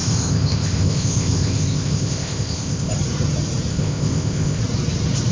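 Steady low background rumble with an even hiss above it, unchanging throughout.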